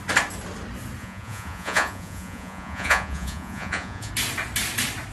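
About six sharp knocks and clicks, irregularly spaced, over a steady low rumble.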